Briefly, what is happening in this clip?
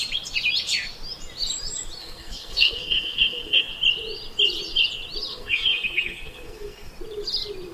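Several birds singing and calling over one another: high chirps, fast trills and held whistled notes.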